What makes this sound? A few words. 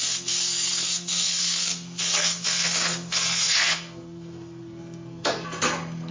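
air blow gun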